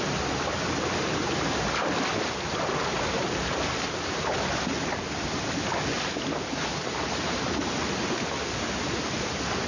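A small forest stream running over rocks: a steady rush of flowing water with a few faint gurgles and splashes.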